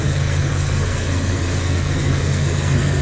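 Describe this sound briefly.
Diesel engine of a wheeled construction machine running steadily, a low even drone, as the machine drives through dirt.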